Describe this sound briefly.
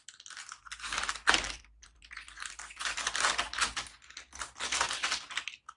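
Plastic courier mailer bag crinkling and being cut and torn open, in a series of rustling bursts with short pauses between them and a few soft thumps as it is handled.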